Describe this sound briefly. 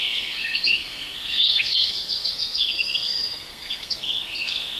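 Several songbirds singing at once: a dense, unbroken chorus of high chirps, whistles and rapid trills over a faint steady hiss.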